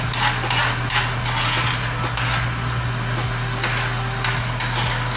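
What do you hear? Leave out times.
Metal spoon stirring caramel sauce in a frying pan, scraping and clicking against the pan many times over, with the sauce sizzling; a steady low hum runs underneath.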